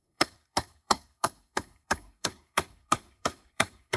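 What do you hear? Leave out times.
Steel hammer driving nails into a wooden rung of a pole ladder.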